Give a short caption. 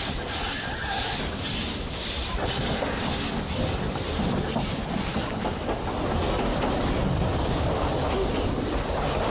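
Narrow-gauge steam locomotive pulling away, heard from an open carriage behind it. Its exhaust chuffs and steam hiss come faster and faster.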